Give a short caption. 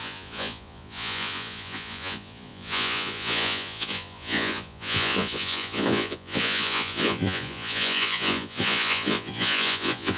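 Slime being poked, squished and stretched by hand in glass bowls: rapid, irregular sticky clicks and small pops of trapped air.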